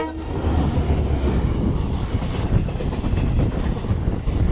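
A diesel locomotive's horn, a steady chord, cuts off just after the start; then a passenger train runs past close by, a loud steady rumble of wheels and coaches on the track.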